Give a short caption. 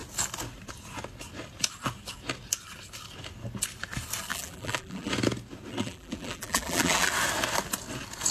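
Shaved ice being crunched and chewed, with a metal spoon scooping through the icy slush. The crackly crunching is uneven.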